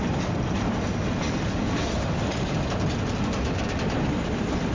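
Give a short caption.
Freight cars of a mixed freight train rolling steadily past: covered hoppers, boxcars and tank cars rumbling on the rails, with steel wheels clicking over the rail joints.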